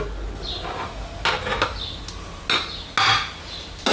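A glass measuring jug knocked several times against the rim of a stainless-steel mixing bowl to shake out the last of the flour: about six sharp, irregular knocks, the last two close together near the end.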